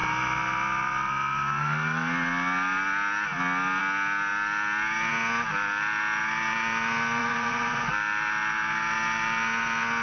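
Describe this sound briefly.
Sport motorcycle engine at full throttle, accelerating hard up through the gears.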